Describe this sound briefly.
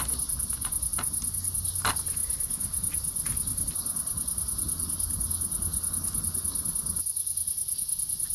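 Crickets trilling without a break at a very high pitch, with a few sharp clicks scattered through and a low rumble underneath.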